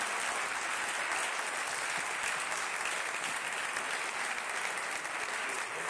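Audience applauding: a dense, steady patter of many hands clapping, easing off slightly near the end.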